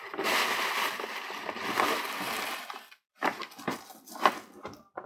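Crinkling rustle of a shiny metallic gift bag being handled as a boxed gift is pulled out of it: a continuous rustle for about three seconds, then a few shorter rustles.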